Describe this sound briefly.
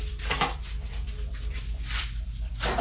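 Clatter of a cooking pot and utensils, a run of knocks and clinks, as peeled green bananas are put into a pot of boiling dumplings and yam, over a steady low hum.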